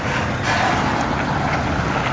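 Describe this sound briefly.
Diesel semi-tractor pulling a belly-dump trailer passing slowly at close range, its engine running steadily.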